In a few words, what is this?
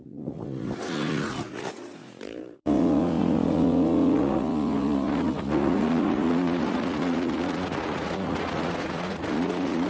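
dirt bike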